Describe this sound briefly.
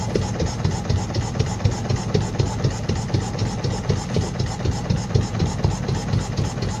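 Small wooden motorboat's engine running steadily under way, a constant low, evenly pulsing chug.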